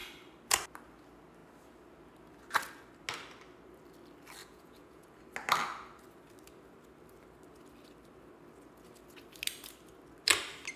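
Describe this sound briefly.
Hands squeezing and kneading a tub of mixed slime: irregular wet squelches with sharp little pops and clicks, a few of them louder.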